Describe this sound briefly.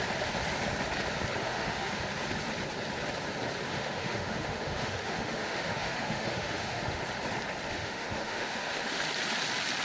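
Heavy stream of water gushing from a concrete outlet and splashing into the trough below. A little before the midpoint the splashing turns brighter and hissier as a person steps under the falling water and it breaks over his body.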